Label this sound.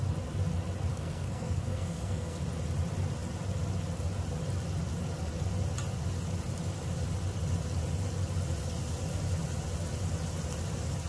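frying meat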